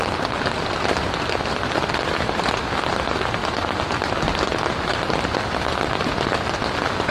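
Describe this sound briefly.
Steady rain falling on a camping tarp overhead, a dense patter of many separate drop hits.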